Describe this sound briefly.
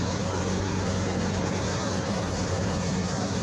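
An engine drones steadily over the noise of surf breaking on the beach.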